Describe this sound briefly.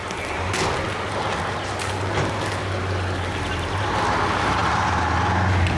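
Motor vehicle engine running nearby as a low hum.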